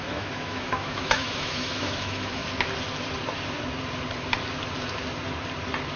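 Chicken and potato pieces in curry paste and freshly added milk sizzling in a stainless-steel wok as they are stirred with a spatula, a steady frying hiss with a few light taps of the spatula on the pan.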